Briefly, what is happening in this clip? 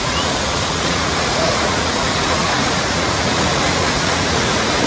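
Mountain waterfall.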